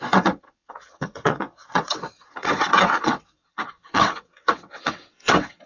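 Plastic tail-light housing of a Toyota Sienna being pushed back into its socket by hand: a string of light knocks, scrapes and clicks, the loudest a sharp click near the end.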